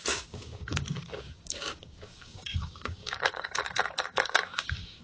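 Close-miked chewing of a spoonful of soft creamy dessert: a run of short, wet clicks and smacks from the mouth, busiest in the second half.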